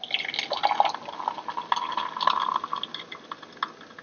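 Just-boiled water pouring from a Hamilton Beach glass electric kettle into a ceramic mug with a tea bag, a steady trickling fill that begins a moment in and thins out near the end.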